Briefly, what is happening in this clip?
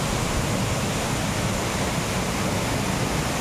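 Bara Bakhra waterfall pouring over rock ledges, heard close to the falls: a steady, loud rush of falling water.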